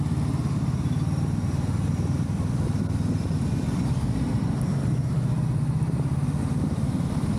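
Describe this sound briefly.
Honda Rebel 500 SE's parallel-twin engine running steadily under the rider.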